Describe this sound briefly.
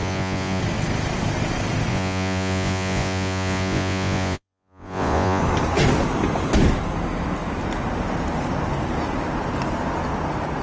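Vehicle engine idling steadily.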